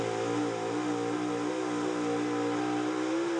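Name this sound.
pickup truck engine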